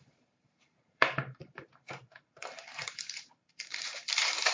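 Plastic wrapping of a trading-card pack crinkling and tearing as it is opened by hand: a few sharp clicks about a second in, then bursts of rustling, loudest near the end.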